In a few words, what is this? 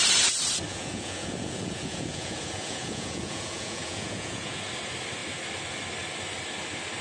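spray gun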